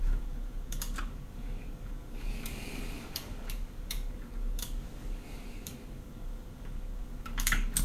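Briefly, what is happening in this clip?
Computer mouse clicks and keyboard key presses, scattered and irregular, with a few short soft hisses between them.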